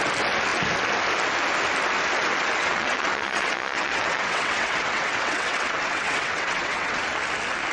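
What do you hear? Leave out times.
Tennis rally on a hard court.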